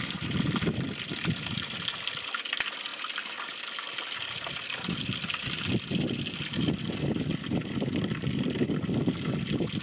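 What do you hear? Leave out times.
A water jet spraying steadily onto wet dirt ground, making a constant gushing hiss.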